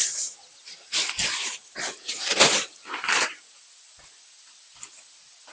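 Black plastic bags and nylon fabric rustling in several loud bursts as the gear is pulled out and shaken, then only a few light rustles for the last few seconds.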